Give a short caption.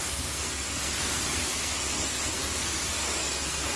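High-pressure water spray from a car-wash wand hissing steadily against a car, with a steady low hum underneath.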